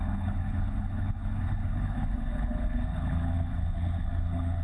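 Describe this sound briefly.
BMW K75 motorcycle's inline three-cylinder engine running under way.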